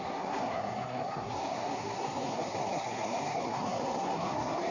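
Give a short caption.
Steady rushing splash of a large fountain's jets falling into its basin.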